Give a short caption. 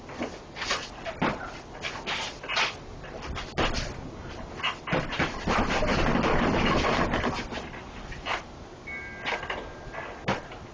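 Punches landing on a hanging heavy bag.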